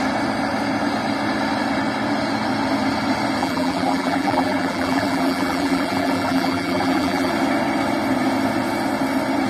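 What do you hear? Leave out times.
Claas Lexion 550 combine harvester running while harvesting grain: a steady drone of engine and threshing machinery with a strong low hum.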